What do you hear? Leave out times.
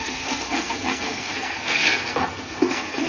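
A spatula stirring chicken pieces through thick, wet masala in a large metal pot, in repeated wet stirring strokes.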